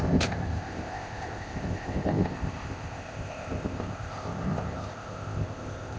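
Off-road truck engine running low and steady, with wind buffeting the microphone and a short knock near the start.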